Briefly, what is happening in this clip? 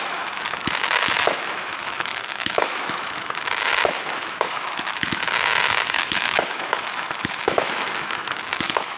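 Aerial fireworks display: shell bursts going off in quick succession as a run of sharp bangs and pops, over swells of crackling.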